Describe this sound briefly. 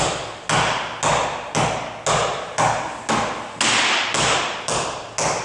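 Tap shoes striking a wooden floor in a continuous rhythmic warm-up pattern.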